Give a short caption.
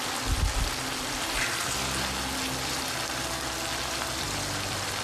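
Chickpea and potato curry (chola bhuna) sizzling steadily in a frying pan as it cooks in its masala, with a wooden spatula in the pan.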